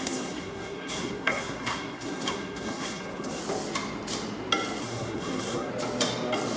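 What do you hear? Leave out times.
Metal spoon stirring vermicelli roasting in ghee in a steel wok.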